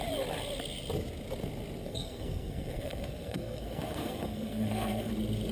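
BMX tyres rolling and carving on a concrete skatepark bowl, with scattered clicks and one sharp knock about halfway through. A steady low hum joins about two-thirds of the way in.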